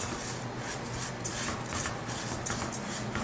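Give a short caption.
Raw rice grains being stirred and toasted in hot fat in a pan with a silicone spatula: a soft, dry, irregular rustling and scraping.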